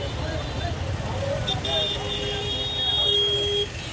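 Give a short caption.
Congested street traffic.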